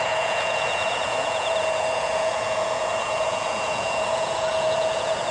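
Boeing 737-800's CFM56-7B turbofans on landing approach: a steady jet whine and hiss with two held notes, one high and one lower.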